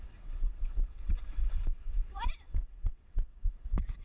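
Irregular low thumps and knocks, a few a second, from a head-mounted GoPro being jostled as its wearer moves. A brief rising vocal cry about two and a half seconds in.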